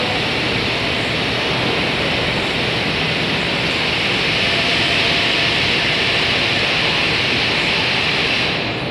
Milan, Italy - Milan Central Station
Noisy Station - distorted. Stereo mic sony walkman